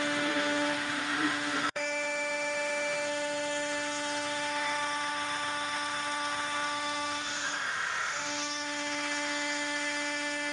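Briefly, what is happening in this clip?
Makita compact router running at speed as the spindle of a desktop CNC machine: a steady high whine over a constant rushing hum.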